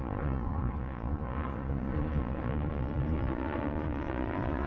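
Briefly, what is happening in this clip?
The Blue Angels' F/A-18 Hornet jets flying over in a six-ship formation: a loud, steady jet noise whose tone slowly sweeps as the formation passes.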